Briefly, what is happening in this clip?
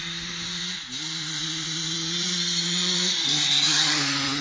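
Two-stroke Husqvarna 250 motocross bike engine running under throttle as the bike rides across the field.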